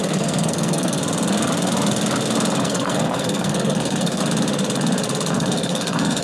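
Garden tractor engine running steadily under load while it pulls a weight-transfer sled at walking pace. A few sharp clacks come through, the loudest about two and a half seconds in.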